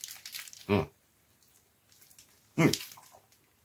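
A man biting into and chewing a soft steamed meat bun, with faint mouth noises in the first second. Two short appreciative 'mm' hums come about a second and three seconds in.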